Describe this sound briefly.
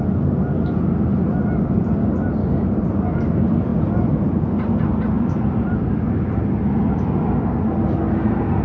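A steady low drone fills the ice shelter.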